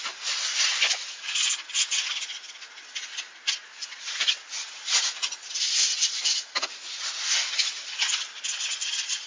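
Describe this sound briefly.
Whole coffee beans poured from a crinkling coffee bag, rattling into a measuring scoop and a stainless steel cup as a quick run of small clicks.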